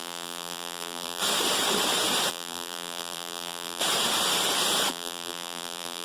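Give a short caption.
Waterfall water rushing and splashing steadily.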